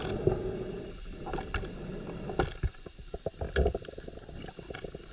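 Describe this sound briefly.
Muffled underwater rumbling and crackling picked up by a submerged camera as water moves around it while a diver swims, coming in surges with many small clicks.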